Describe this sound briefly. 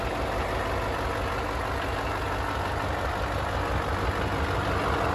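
Scania T143's 14-litre V8 diesel idling steadily, its level swelling and easing a little.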